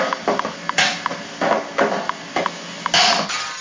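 A quick, uneven series of sharp knocks, about ten in four seconds, some with a short ring, with a brief noisy rush about three seconds in.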